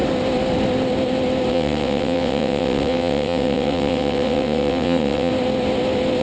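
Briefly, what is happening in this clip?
Sport motorcycle engine running at a steady, high engine speed while riding, heard from the bike itself over a rushing haze of wind and road noise.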